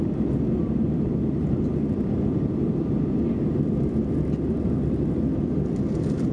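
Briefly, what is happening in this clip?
Steady low cabin noise of an Alitalia Airbus A320 in flight: its engines and the air rushing past the fuselage, heard inside the cabin over the wing.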